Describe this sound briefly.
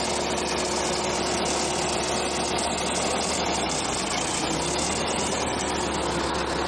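Heavy vehicle engine running steadily, with a slow sweeping whoosh over it that rises and falls in pitch.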